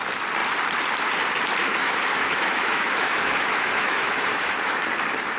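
Audience applauding steadily, dying down near the end.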